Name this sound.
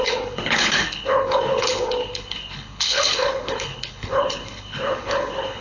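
dog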